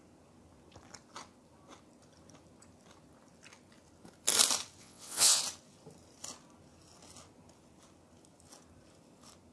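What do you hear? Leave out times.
Close-up crunching of a large white puffed cracker (kerupuk) being bitten and chewed.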